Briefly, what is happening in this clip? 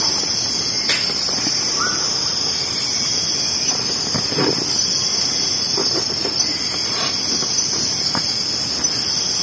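Night insects trilling steadily in a high band.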